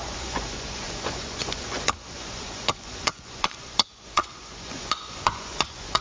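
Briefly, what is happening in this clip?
A drawknife pulled along a maple log, shaving off bark.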